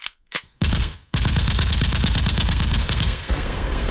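Gunfire: two single shots, a short burst, then a long run of rapid automatic fire lasting about two seconds, which stops abruptly and leaves a fading echo.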